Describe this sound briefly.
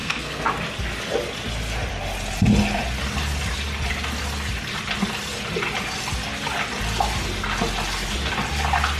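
Kitchen faucet running into a sink.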